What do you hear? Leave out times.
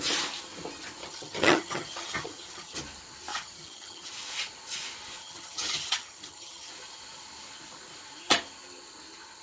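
Steel bricklaying trowel scraping and spreading mortar and tapping bricks into place, an irregular run of sharp metallic clinks and scrapes.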